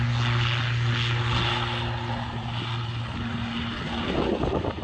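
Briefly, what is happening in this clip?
Twin-turboprop ATR 72 airliner's engines and propellers running with a steady low drone and a high hiss as it moves along the runway.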